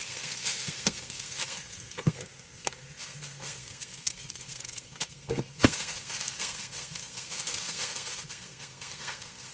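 A plastic grocery bag rustling and crinkling as it is handled, over a steady faint hiss, with a few light clicks and knocks, the loudest about five and a half seconds in.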